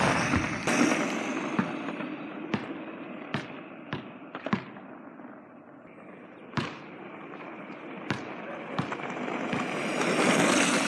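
Electric skateboard wheels rolling over rough asphalt, a rushing roll that swells as the board passes close by at the start, fades as it moves away, then builds to its loudest near the end before cutting off suddenly. Sharp ticks and knocks come scattered throughout.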